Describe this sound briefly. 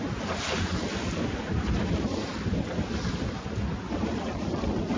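Strong wind buffeting the microphone over a choppy sea, with waves splashing.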